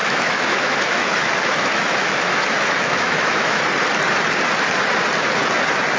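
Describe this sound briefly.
Stadium crowd applauding steadily and at length, a memorial applause for a player who has died.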